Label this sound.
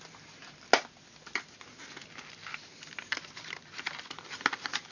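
packaging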